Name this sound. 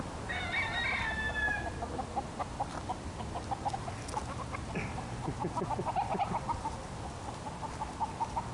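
chicken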